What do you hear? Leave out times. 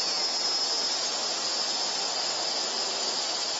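Evening insect chorus humming steadily, a high-pitched, unbroken buzz.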